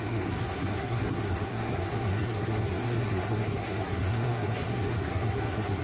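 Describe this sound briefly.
Pork chop slices frying in a pan on a gas hob, sizzling over a steady low hum, with a utensil stirring.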